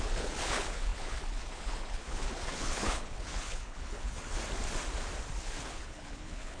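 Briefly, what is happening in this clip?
Strong wind buffeting the microphone over the rush and splash of water along a wooden sailboat's hull as it drives fast through choppy sea, with repeated irregular surges of spray.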